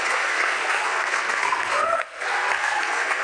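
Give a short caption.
Congregation clapping steadily.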